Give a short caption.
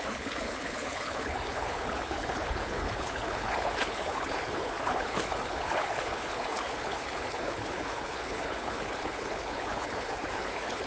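Steady flowing water, with a few faint clicks scattered through it.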